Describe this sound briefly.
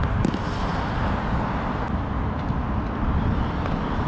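Inline skate wheels rolling over concrete, a steady rumble with sharp clicks and knocks scattered through it.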